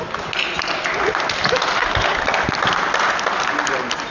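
Applause: a scattering of hand claps that starts about half a second in and keeps going.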